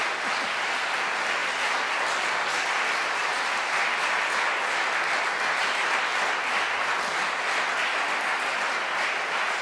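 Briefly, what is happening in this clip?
Concert audience applauding.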